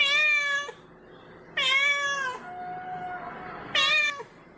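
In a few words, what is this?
cat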